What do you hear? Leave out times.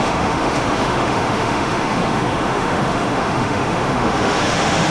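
Steam locomotive hissing steam as it moves slowly along the line.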